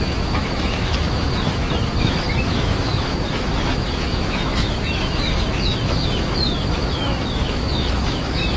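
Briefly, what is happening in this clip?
Bush ambience: a steady high-pitched insect drone with frequent short chirps of birds calling.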